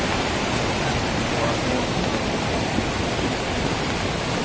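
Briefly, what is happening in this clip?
Muddy floodwater rushing in a fast torrent, a steady noise mixed with falling rain.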